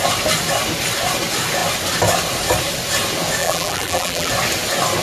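White sugar and oil frying over low heat in a small nonstick saucepan while a wooden spatula stirs them, with a couple of light knocks of the spatula on the pan midway. The sugar is being melted toward caramel for a sweet and sour sauce.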